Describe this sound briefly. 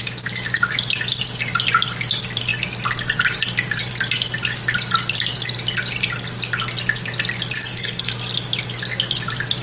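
Aquarium water trickling and dripping in a rapid, irregular patter of small splashes, over a steady low pump hum.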